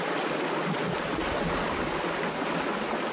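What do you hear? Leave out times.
Shallow creek water running steadily over a riffle, a continuous rushing hiss with no let-up.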